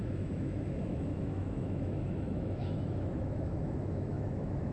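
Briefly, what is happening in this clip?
Engine of a small high-wing plane in flight, heard from inside the cabin: a steady, unbroken drone with a deep hum.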